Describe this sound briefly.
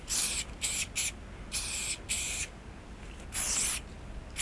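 Aerosol spray paint can spraying in short hissing bursts, over a dozen in all, with a low steady rumble underneath.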